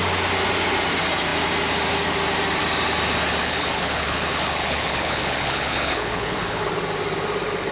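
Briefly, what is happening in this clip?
Diesel engine driving a 600-volt DC generator, running steadily while the generator lights a bank of incandescent lamps as a test load.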